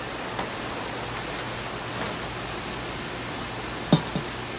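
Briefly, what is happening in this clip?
Steady rain falling, an even hiss.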